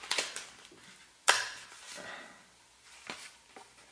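Paper and plastic packaging being handled: short rustles and crinkles with scattered sharp clicks. The loudest is a single sharp snap about one and a half seconds in.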